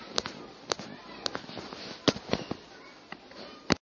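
About eight sharp, separate clicks at irregular intervals over a faint background hiss, the last one right before the sound cuts off.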